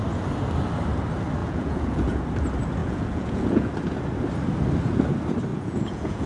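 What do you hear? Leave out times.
Tatra T3 trams rolling over the tracks with a continuous low rumble.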